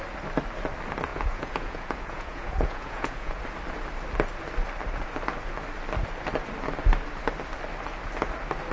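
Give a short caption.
Steady rain falling on leaves and ground: an even hiss full of small, close drop hits.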